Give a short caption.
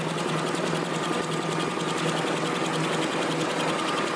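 An 8-line V-fold facial tissue interfolding machine running.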